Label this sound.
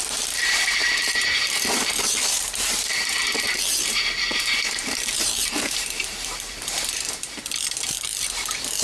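fishing reel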